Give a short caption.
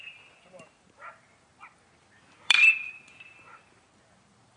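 Metal baseball bat striking pitched balls in batting practice.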